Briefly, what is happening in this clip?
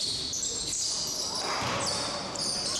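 Basketball game sounds in an echoing sports hall: the ball bouncing on the court, players' shoes squeaking on the floor, and players' voices calling out.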